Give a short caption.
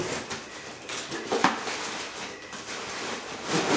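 Cardboard figure box being opened by hand.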